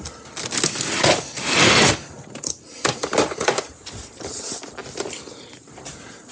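Handling noise of a hand brushing and tapping plastic VHS clamshell cases on a shelf: a sharp click about half a second in, a rustling scrape right after, then scattered lighter clicks and rustles.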